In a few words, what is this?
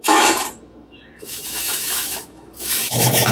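dog bowl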